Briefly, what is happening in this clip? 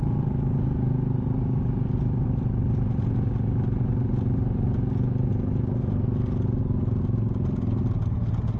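ATV engine running under way on an off-road ride, its pitch falling and rising several times as the throttle is eased off and opened again.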